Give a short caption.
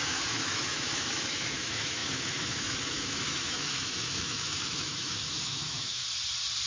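Sliced bananas in butter and brown-sugar sauce sizzling hard on a hot flat-top griddle as spiced rum is poured over them and boils off in steam. A steady hiss.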